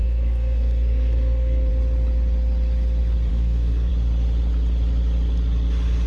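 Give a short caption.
Engine running steadily at low speed: an even drone with a deep rumble and several steady low tones that do not change.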